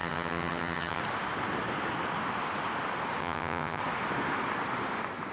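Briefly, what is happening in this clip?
Boeing 757-200's two Rolls-Royce RB211-535E4B turbofans at takeoff power during the takeoff roll. It is a steady jet roar.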